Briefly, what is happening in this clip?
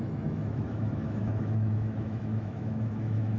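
Diesel freight locomotives running, a steady low drone.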